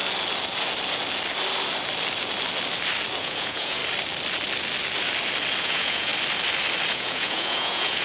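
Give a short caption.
Battery-powered electric motor and propeller of a radio-controlled model plane, heard from a camera on board, with a steady high whine over a loud rush of wind across the microphone. Late on the rush eases and the whine wavers up and down as the throttle changes.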